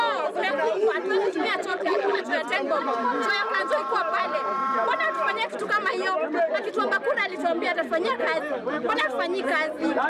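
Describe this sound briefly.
A woman speaking loudly and emphatically over the chatter of a crowd around her.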